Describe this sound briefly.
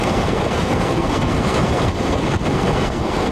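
Hot rod engine in a 1929 Ford Model A sedan, heard from a camera mounted on the car, accelerating with its pitch rising.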